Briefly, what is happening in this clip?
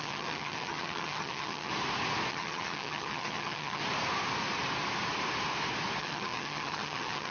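Steady rushing roar of whitewater rapids churning through a standing wave.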